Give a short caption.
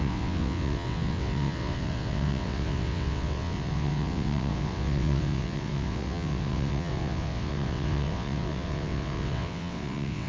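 Engines of a ride-on twin-rotor power trowel and a walk-behind power float running steadily as they power-float a fresh concrete floor.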